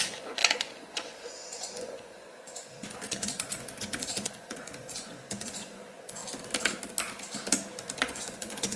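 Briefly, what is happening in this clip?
Typing on a white low-profile computer keyboard.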